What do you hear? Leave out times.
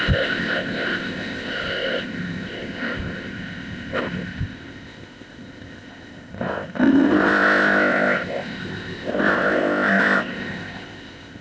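Dirt bike engine recorded onboard, revving hard in several bursts of throttle with rising and falling pitch.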